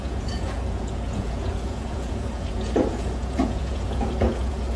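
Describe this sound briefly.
Chopped onions, tomatoes, garlic and ginger sizzling in oil and butter in a nonstick pan, with scattered light knocks and clicks of utensils against the pan.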